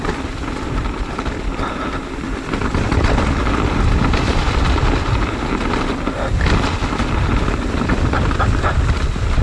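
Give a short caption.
Wind rushing over the microphone of a mountain-bike rider's camera, with the bike's tyres rolling over a dirt trail. A few knocks come as it hits bumps.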